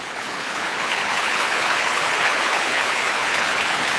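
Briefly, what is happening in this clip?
Concert hall audience applauding, greeting the performers as they walk onto the stage.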